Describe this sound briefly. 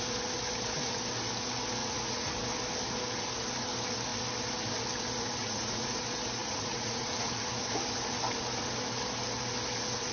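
Breaded pork chops frying in a skillet of hot oil, a steady sizzle that keeps an even level throughout, with a faint steady hum beneath it.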